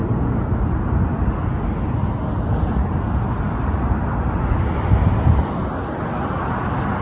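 Steady outdoor city street background noise, a traffic rumble, with a couple of brief low bumps a little past the middle.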